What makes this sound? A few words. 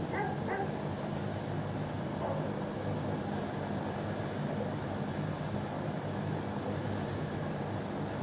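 dog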